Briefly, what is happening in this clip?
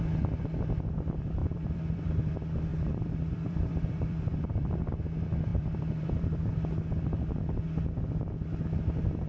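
A small fishing boat's motor running steadily underway, with a constant low hum, and wind buffeting the microphone.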